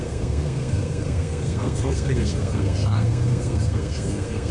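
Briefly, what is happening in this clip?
Mercedes-Benz O530 Citaro city bus heard from inside the passenger cabin.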